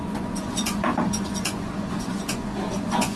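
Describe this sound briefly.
Scattered light clicks and taps as hands squeeze and work a plastic piping bag of whipped cream against a cake on a turntable, over a steady low hum.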